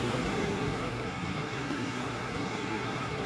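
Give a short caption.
Claas Lexion 560 Terra-Trac combine harvester running under load while harvesting barley.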